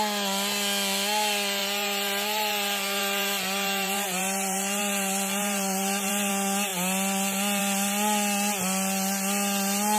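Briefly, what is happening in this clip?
Stihl two-stroke chainsaw running near full throttle while ripping a log lengthwise, its engine note wavering slightly under load.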